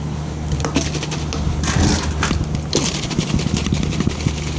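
Scattered clicks and knocks of small hard objects being handled, with brief rushes of noise about two and three seconds in, over a steady low hum.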